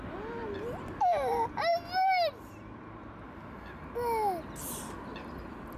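A toddler's high-pitched wordless vocalising: a few short sliding calls, the loudest about one and a half seconds in, and a falling one near the end.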